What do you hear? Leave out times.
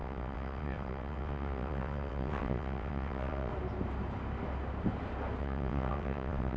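A boat's engine running steadily as a deep, even drone, with faint voices talking over it.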